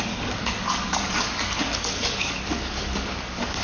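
Crisp, irregular clicks and crackles, several a second, as a bamboo shoot in chili oil is peeled apart by hand and eaten close to the microphone, over a steady low hum.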